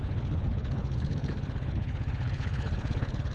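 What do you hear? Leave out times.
Small go-kart engine running under throttle.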